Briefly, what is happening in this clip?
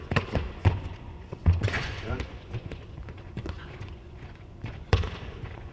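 A handball thudding on a hardwood court floor, with sneaker squeaks and quick footsteps, as a player throws the ball behind him, spins around, recovers it and shoots.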